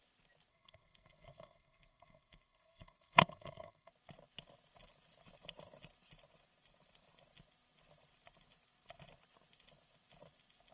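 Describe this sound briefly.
Bicycle rattling and clicking as it rolls over a bumpy dirt road, heard through its handlebar mount.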